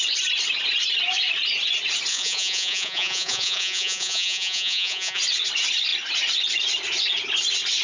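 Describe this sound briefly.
A flock of many budgerigars chattering and chirping all at once: a dense, continuous, high-pitched warble with no pauses.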